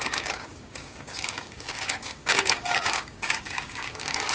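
Plastic packaging crinkling and rustling in short, irregular bursts as hands work slime in it, loudest near the end.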